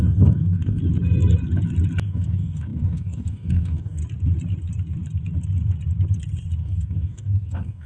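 Car driving in heavy rain, heard from inside the cabin: a steady low road and engine rumble, with scattered light ticks of raindrops hitting the glass.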